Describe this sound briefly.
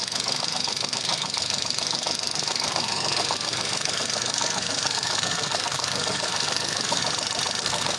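Old Atlas metal lathe running steadily at a constant speed while a twist drill bores into a stainless steel rod held in its collet.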